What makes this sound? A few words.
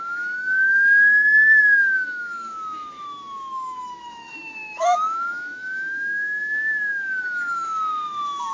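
siren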